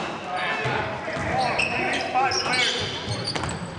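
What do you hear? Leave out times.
Basketball game sounds in a large gym: a ball bouncing on the hardwood floor with players' voices and shouts carrying around the hall throughout.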